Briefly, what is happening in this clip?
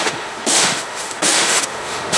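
Footsteps crunching through about two and a half feet of snow, hard walking.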